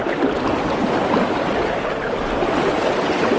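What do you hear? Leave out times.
Fast river current rushing steadily over a rocky bed, heard close up.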